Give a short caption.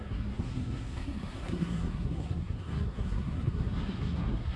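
Wind buffeting the microphone of a camera riding a snow tube down a packed-snow tubing lane, with the steady rush of the tube sliding over the snow.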